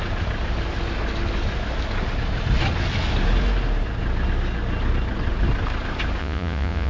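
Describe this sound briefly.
A Land Rover 4x4's engine running as it moves along an off-road trail.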